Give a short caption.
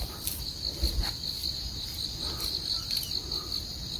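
Crickets chirping in a steady, faint chorus, a high pulsing trill that does not stop.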